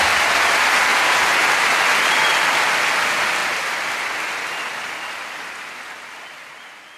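Audience applauding, a dense even clatter of many hands that fades away gradually over several seconds.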